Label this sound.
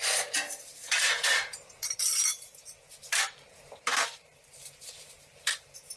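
drill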